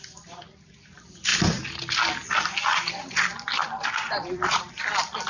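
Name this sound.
leaf litter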